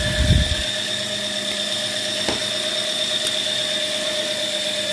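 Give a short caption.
Small Lego Technic electric motor driving the egg turntable through its gears.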